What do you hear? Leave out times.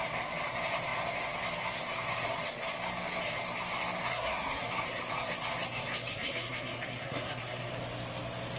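Amana NTW4516FW top-load washing machine in its spin cycle.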